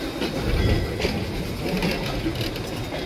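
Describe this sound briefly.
Railroad cars, a hopper, a wooden passenger coach and a caboose, rolling slowly past on steel wheels, with a steady rumble and irregular clicks and clanks as the wheels cross the rail joints.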